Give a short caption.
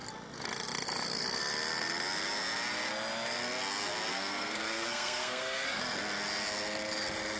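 Yamaha RX-King 135cc single-cylinder two-stroke motorcycle engine accelerating through the gears: the pitch rises, drops back at each gear change, and rises again, several times over.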